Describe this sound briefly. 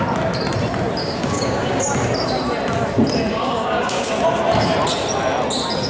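A basketball being dribbled on a hardwood gym floor during play, with repeated short, high sneaker squeaks and a background of voices echoing in a large gym.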